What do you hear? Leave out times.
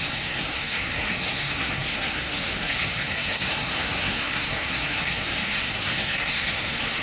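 Light rain falling steadily, a soft even hiss with scattered individual drops tapping.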